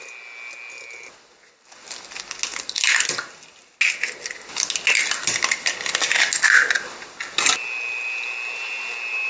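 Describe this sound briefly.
Electric hand mixer running with a steady whine in a metal mixing bowl. It stops, and a burst of sharp crunchy crackling follows: eggs being cracked open.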